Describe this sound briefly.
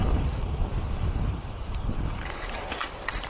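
Low wind rumble on the microphone while riding a bicycle.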